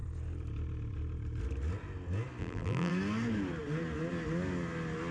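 Snowmobile engine running low and steady, then revving up sharply about one and a half seconds in and rising and falling in pitch as the throttle is worked, with a steady hiss behind it.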